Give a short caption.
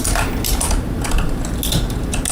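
Typing on a computer keyboard: faint, irregular keystroke clicks as a line of code is typed.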